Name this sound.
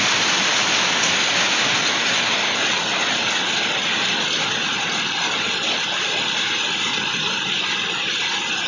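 rain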